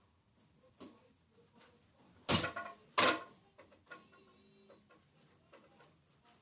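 Two loud, sharp clattering knocks close together, about two and a half seconds in, with faint scattered clicks around them.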